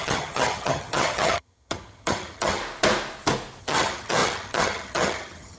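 Metal meat mallet pounding garlic, green chili and spices wrapped in plastic on a plastic cutting board to crush them for a ful dressing. The blows come steadily, about three a second, with a brief break about one and a half seconds in.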